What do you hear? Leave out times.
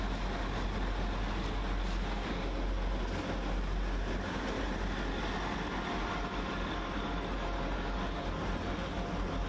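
Northern Class 195 diesel multiple unit pulling out of the station, its underfloor diesel engines under power with a steady low rumble.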